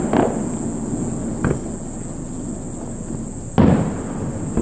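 Aerial fireworks shells bursting with booms that trail off in echo: one about half a second in, a lighter one near 1.7 seconds, the loudest just before four seconds and a small one near the end.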